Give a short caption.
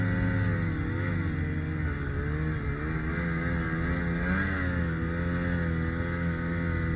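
Ski-Doo Summit 850 snowmobile's two-stroke twin-cylinder engine running steadily under throttle. Its pitch rises and falls repeatedly as the rider works the throttle through deep snow.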